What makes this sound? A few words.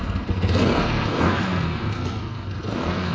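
motorcycle engine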